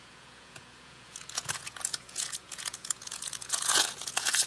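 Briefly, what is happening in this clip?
Panini Prizm basketball card pack wrapper being torn open and crinkled by hand.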